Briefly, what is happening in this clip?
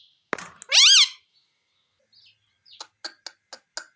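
Indian ringneck parakeet vocalizing: a handful of loud, short, shrill calls, each rising and falling in pitch.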